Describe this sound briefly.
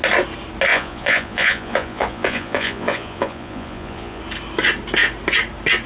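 Metal fork stirring flour into banana bread batter in a large mixing bowl, scraping and clicking against the sides in quick strokes, in bursts with brief pauses.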